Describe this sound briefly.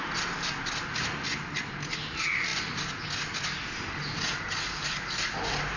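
Fresh coconut flesh being grated from a half shell with a hand-held grater.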